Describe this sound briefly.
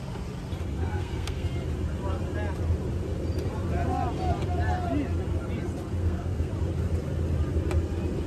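Busy street ambience.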